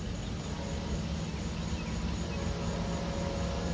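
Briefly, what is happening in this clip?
An approaching Amtrak train led by a P42DC diesel locomotive: a low rumble that builds slowly.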